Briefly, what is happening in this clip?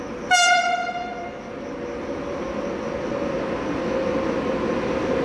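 Siemens EuroSprinter electric locomotive hauling a freight train.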